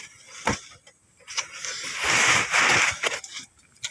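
Paper shopping bag rustling as it is handled and looked into, with a single sharp tap just under half a second in.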